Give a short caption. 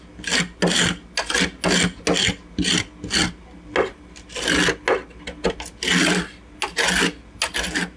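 Metal spatulas scraping and tapping across a steel ice-cream cold plate, spreading and smoothing freezing ice cream into a thin sheet for rolled ice cream.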